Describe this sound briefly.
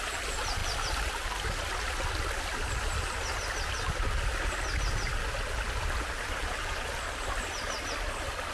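Small snowmelt stream rushing steadily over gravel and stones, with a few low rumbles.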